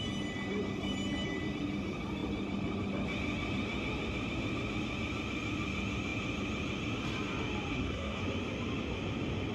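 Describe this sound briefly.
South Western Railway electric multiple unit running along the platform.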